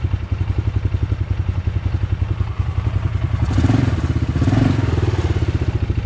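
Yamaha Rhino 660's single-cylinder engine running at idle with an even, rapid beat, on its freshly cleaned carburetor. It is revved briefly about three and a half seconds in, then settles back.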